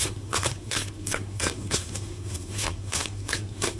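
A deck of tarot cards shuffled by hand, the cards slapping and flicking against each other in short, irregular clicks, about three or four a second.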